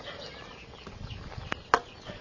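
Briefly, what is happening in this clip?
A few sharp clinks of a metal spatula against a wok of simmering broth.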